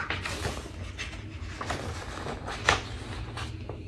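Pages of a large picture book being turned and handled: soft, scattered paper rustles, with one sharper rustle about two and a half seconds in.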